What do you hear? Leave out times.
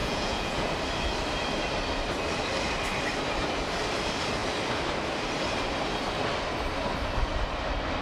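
Freight train of enclosed autorack cars rolling past close by: a steady, continuous rumble and clatter of steel wheels on the rails, with thin high squealing tones from the wheels over it.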